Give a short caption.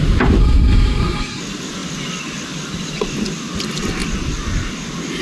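A collapsible camping pot handled on a portable gas stove.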